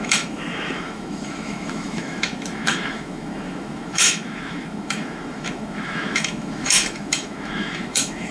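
Scattered light clicks and taps of small parts and hardware being handled during assembly, with two sharper knocks about four and seven seconds in.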